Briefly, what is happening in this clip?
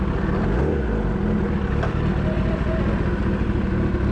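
Sport motorcycle engine running at low speed while the bike is ridden slowly.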